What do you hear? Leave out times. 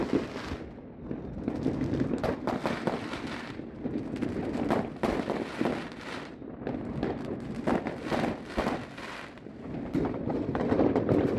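Fireworks going off in a dense, unbroken barrage: many overlapping bangs and crackles, one after another.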